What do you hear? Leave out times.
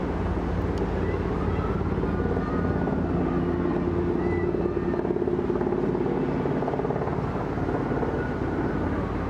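Military rotorcraft running: a steady drone of rotors and turbine engines with a low hum.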